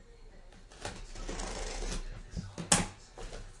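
A blade slicing through the packing tape along the top seam of a cardboard case, a rasping scrape for about a second and a half, followed by one sharp click about three seconds in.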